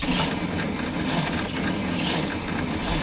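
Air-cooled 1700cc flat-four engine of a 1970s VW bay-window bus being started off a jump-starter pack: a click, then the engine turning over for about three seconds before it stops near the end.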